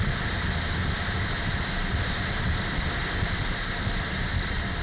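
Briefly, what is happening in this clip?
Motorcycle engine running under way, mixed with rushing wind noise on the microphone.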